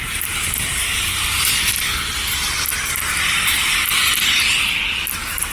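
Road traffic going by: a steady low rumble, with tyre and engine noise that swells and fades twice as vehicles pass.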